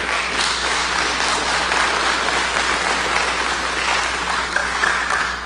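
Audience applauding steadily, tailing off near the end.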